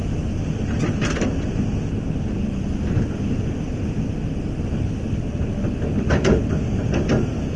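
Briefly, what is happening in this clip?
Hitachi ZX350 excavator's diesel engine running steadily as it loads sand into a dump truck, with a series of short, sharp clanks and knocks from the bucket and its linkage as it dumps and swings, three of them louder than the rest.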